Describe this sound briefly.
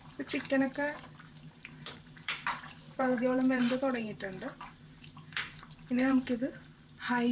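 A curry is stirred with a spoon in an earthenware pot: liquid sloshing and soft spoon clicks against the pot over a steady low hum. A woman's voice speaks in short bursts now and then.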